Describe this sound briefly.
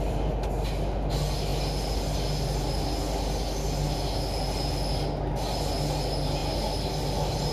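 Inside an MTR Q-Train metro car running on the line: a steady rumble of wheels on rail and a low motor hum.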